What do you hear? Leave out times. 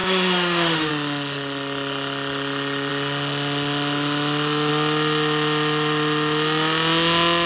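Portable fire pump engine running at high revs to drive water through the attack hoses.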